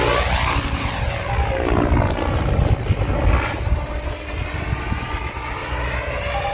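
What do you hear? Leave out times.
Electric RC helicopter with a brushless X-Nova motor and 715 mm rotor blades, flying.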